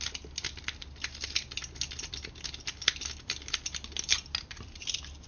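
Lock picking: a thin steel rake pick and tension tool being raked in the keyway of a small brass padlock, using the flat back side of the rake. It makes rapid, irregular light metallic clicks and scrapes as the pins are worked.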